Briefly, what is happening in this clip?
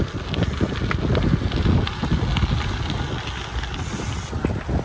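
Loud wind buffeting the microphone, as from moving at speed, with scattered clicks and rattles.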